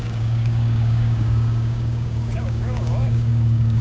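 Jeep engine idling with a steady low hum, and a brief warbling call about three seconds in.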